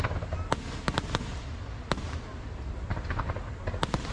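Fireworks display: a continuous low rumble of bursts with many sharp cracks scattered through it.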